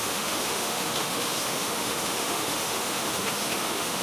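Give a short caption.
Steady rain falling, an even hiss with the patter of individual drops.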